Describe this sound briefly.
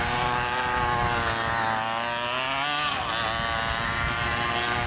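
27cc two-stroke gas engine of a large-scale RC monster truck running at high revs as it drives on pavement, the pitch dropping off and climbing back several times with the throttle.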